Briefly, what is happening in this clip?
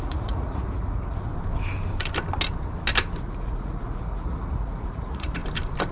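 Ratchet wrench clicking in quick runs of sharp ticks, again and again, as spark plugs are screwed back into an outboard motor's cylinder head.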